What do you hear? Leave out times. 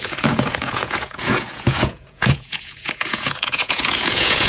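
Paper and cellophane packaging bags rustling and crinkling as they are handled and folded, on and off.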